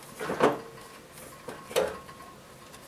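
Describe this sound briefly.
Metal clunks and knocks as the lower wheel and drive belt of a small band saw are handled by hand. There are a couple of light taps.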